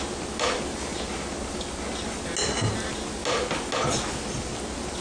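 A metal fork clinking and scraping against a ceramic plate while cutting a pancake: about five short, sharp clicks spread over a few seconds, with quiet in between.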